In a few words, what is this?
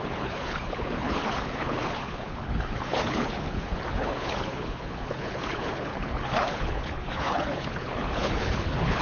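wind and water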